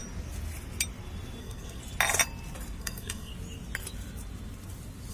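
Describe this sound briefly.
A small metal spoon clinking and scraping against miniature metal pots as cooked rice is scooped out and tipped into a small bowl. There are a few sharp clinks.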